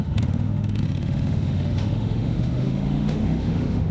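Cruiser motorcycle engine running while riding, heard from on the bike. The pitch climbs partway through as it speeds up.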